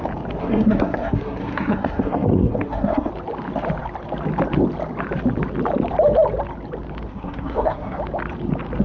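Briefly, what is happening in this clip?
Pool water sloshing and gurgling against a waterproof action camera held at the waterline. It gives irregular muffled splashes and knocks as small waves wash over the microphone.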